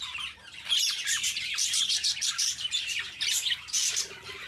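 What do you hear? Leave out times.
A flock of budgerigars chattering, with many quick high chirps overlapping without a break.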